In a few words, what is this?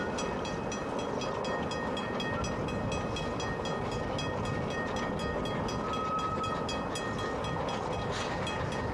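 steam locomotive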